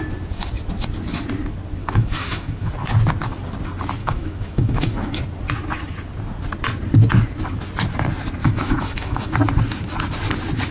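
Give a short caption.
A roll of black adhesive tape being pulled out and pressed down by hand onto a tablet's back: scattered light taps, rustles and tape noises.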